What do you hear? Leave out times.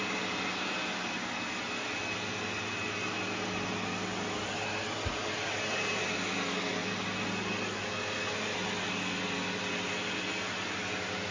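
Sebo Automatic X4 upright vacuum cleaner running steadily as it is pushed over carpet: a continuous motor hum with a thin high whine over it.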